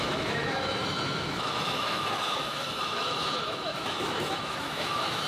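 Automated rum bottling line running: a loud, steady machine din with a few faint steady tones in it.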